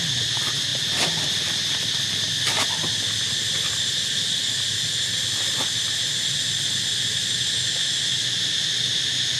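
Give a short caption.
Steady high-pitched insect chorus, unbroken throughout, with a few short clicks and taps.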